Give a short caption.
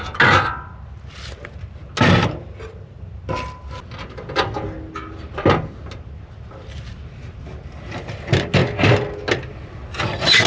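Irregular knocks, clunks and clatter of camping gear being handled and set down, with rustling in between.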